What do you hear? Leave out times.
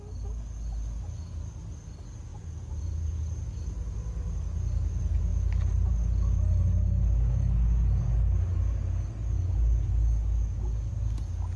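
Crickets chirping in a steady, even high pulse.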